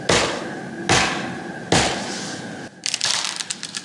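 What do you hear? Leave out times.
An axe chopping wood.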